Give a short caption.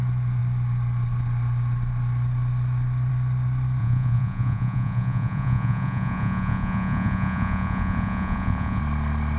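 Ducati Sport 1000's air-cooled 90-degree V-twin running steadily under load on an uphill ride.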